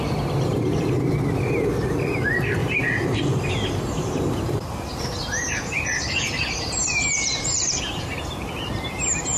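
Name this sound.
birds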